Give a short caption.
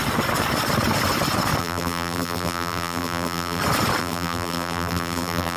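Motorcycle engine running at a steady cruising pace while riding, picked up by a camera mounted on the bike, under a steady rush of wind and road noise.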